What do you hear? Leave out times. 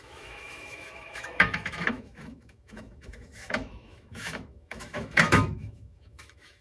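Carpet being worked into place along a car's door sill: rubbing and rustling of the carpet with irregular knocks and clunks, about half a dozen of them sharp.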